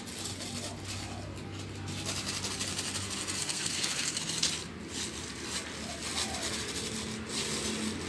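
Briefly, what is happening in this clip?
Crinkling and rustling of a thin plastic flour sachet as it is torn open and shaken out over a bowl.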